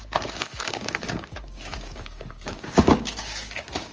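Wrapping paper being ripped and crumpled off a gift box: a busy run of tearing and crinkling, with the loudest rip about three seconds in.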